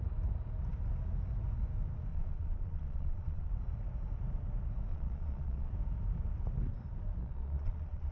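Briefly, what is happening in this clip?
Airflow of a hang glider in flight buffeting the microphone of a wing-mounted camera: a steady, heavy low rumble of wind noise, with faint wavering tones above it.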